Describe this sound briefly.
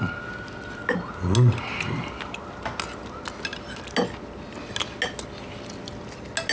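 Scattered clinks and knocks of hands and utensils against a stainless steel pot and plates as food is pulled apart and eaten, with brief eating noises.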